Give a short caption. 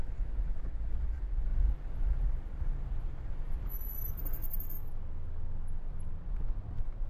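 Wind rumbling and buffeting on the microphone during a bicycle ride, over a faint hiss of rolling.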